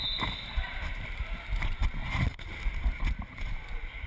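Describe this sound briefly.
Body-movement noise from a chest-mounted action camera on a dodgeball player, with dull thumps and rubbing throughout.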